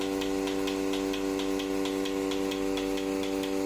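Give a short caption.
Portable bucket milking machine running steadily: its electric vacuum pump gives a constant hum, over which the pulsator ticks fast and evenly while the teat cups are on the cow, milking in progress.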